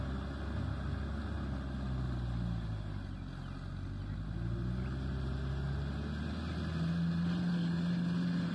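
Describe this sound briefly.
A Kubota M6040SU tractor's four-cylinder diesel engine runs steadily under load, pulling a rotavator through wet, muddy soil.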